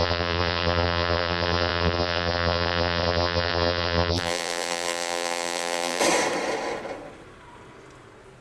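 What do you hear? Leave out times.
Flower-pot firecracker (ground fountain) burning with a loud, steady hiss as it sprays sparks onto a padlock.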